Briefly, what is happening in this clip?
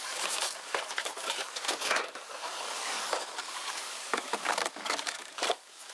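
Cardboard shipping box being opened and pulled off the smoker, in sped-up footage: a dense run of crackling, scraping and tapping that goes on without a break.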